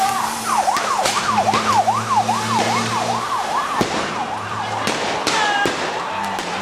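Police vehicle siren on a fast yelp, rising and falling about three times a second, with a low steady drone under it that drops out and comes back. Several sharp bangs cut through at intervals.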